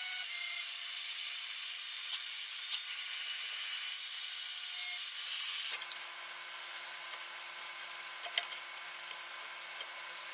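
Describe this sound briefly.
Small pencil-type rotary grinder with a mounted abrasive stone running at high speed and grinding on the metal housing of an old Makita 1800 electric planer, a steady high-pitched whine with grinding noise. It cuts off suddenly, leaving a faint hum and a couple of light clicks.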